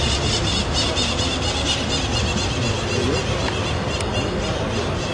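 Outdoor ambience: a steady low background noise with faint, rapidly repeated high chirping, about four to five a second.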